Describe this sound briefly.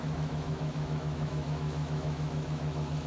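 Airboat's engine and air propeller running loud and steady at speed.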